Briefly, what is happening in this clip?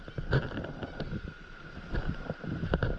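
Close handling noise from a plastic waterproof phone pouch on a paddleboard, irregular knocks and rustles, over shallow water sloshing around the board. A thin steady high tone runs underneath.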